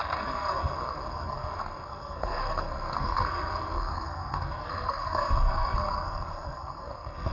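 Ice hockey play heard from a goal camera inside the net: skate blades scraping the ice under a steady dull rink noise, with a few sharp clacks of sticks or puck scattered through.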